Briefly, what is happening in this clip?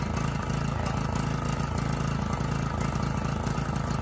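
Briggs & Stratton Vanguard engine of a Coleman Powermate Pro Gen 5000 generator running steadily with its air filter off, on its first sustained run after the carburettor was cleaned.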